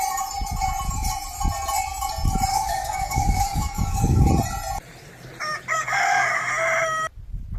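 Farmyard animal calls, a rooster crowing among them, with wind buffeting the microphone through the first half. The sound cuts off suddenly shortly before the end, leaving only faint wind noise.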